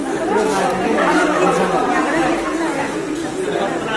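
Several people talking at once: overlapping, indistinct chatter from a small crowd.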